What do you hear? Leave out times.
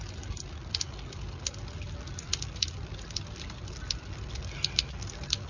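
Wood campfire crackling, with irregular sharp pops and snaps over a low, steady rumble of burning.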